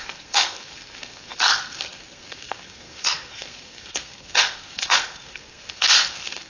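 Bubble wrap being squeezed by hand and popped: about seven sharp single pops at uneven intervals, the loudest near the end.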